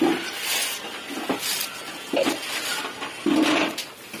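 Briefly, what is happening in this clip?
Wet cement mortar worked by hand on a concrete floor: scattered wet slaps and squelches.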